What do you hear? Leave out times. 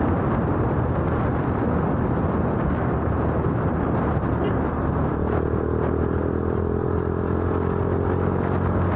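Motorcycle engine running under way with heavy wind noise on the microphone, heard from the rider's seat.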